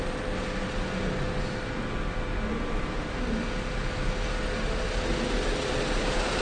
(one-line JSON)
{"title": "Umeå, Verkligheten, sound installation", "date": "2011-05-26 13:57:00", "description": "Sound installation at Ljud 11-Klang Elf-Sound Eleven - Verkligheten gallery exhibition 13.05-27.05.2011", "latitude": "63.82", "longitude": "20.28", "altitude": "23", "timezone": "Europe/Stockholm"}